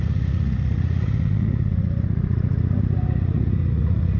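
Touring motorcycle's engine running steadily at road speed, a dense low rumble heard from the rider's seat, with road and wind hiss over it that drops off about a second in.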